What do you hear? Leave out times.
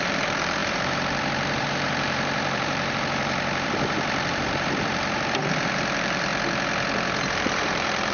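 Ford 655A backhoe's 4.2-litre four-cylinder diesel engine running steadily while the backhoe boom and bucket are worked, with a lower note coming and going in spells.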